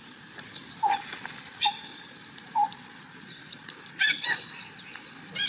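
Scattered short, high animal chirps and squeaks: a few small ones in the first three seconds, then a louder squeak about four seconds in and another near the end.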